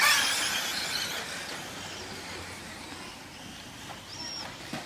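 Vintage 1990s 1/10-scale electric 2WD stadium trucks with modified brushed motors racing on a dirt track: a high-pitched, wavering motor whine, loudest at the start and fading as the pack pulls away.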